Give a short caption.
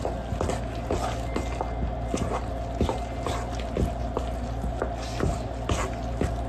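Drop-biscuit dough being stirred in a mixing bowl.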